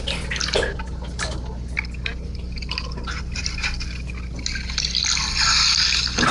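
Swimming-pool water heard by an underwater camera: faint scattered drips and bubbling clicks, then louder splashing and rushing water as the camera comes up out of the water near the end.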